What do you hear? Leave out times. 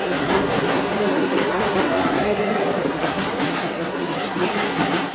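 An R160B subway train accelerates out of the station past the platform: a steady rolling rumble with rapid clickety-clack of its wheels over the rail joints, growing louder as the cars pass.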